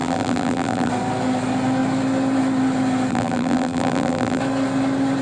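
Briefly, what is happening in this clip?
Tractor under load driving a Fimaks MC10X tractor-mounted single-row forage harvester chopping standing corn for silage and blowing it into a trailer: a loud, steady mechanical drone with a strong even hum.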